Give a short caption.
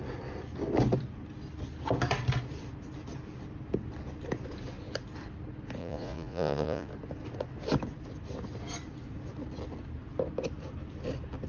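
Scissors snipping and sliding through a plastic courier mailer, with plastic and paper rustling as the parcel is handled, and scattered sharp clicks and knocks throughout.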